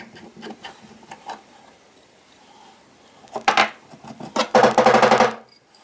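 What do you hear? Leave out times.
Small metal clicks, scrapes and rattles of an old No. 4 hand plane being taken apart by hand.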